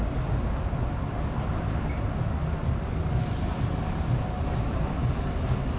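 Steady low rumble of street traffic, with a double-decker bus running close alongside. A brief hiss comes about three and a half seconds in.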